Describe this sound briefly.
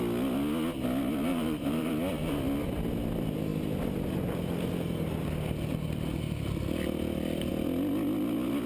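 Yamaha YZ250F four-stroke motocross engine heard from on the bike while racing a dirt track.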